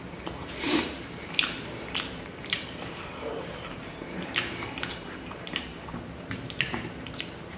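A person chewing paratha with rajma curry, with about a dozen short, irregular mouth-smacking clicks.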